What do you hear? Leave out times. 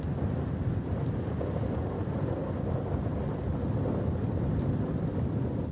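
Wind buffeting the microphone with the steady rumble of an ice boat's runners sliding over lake ice at speed.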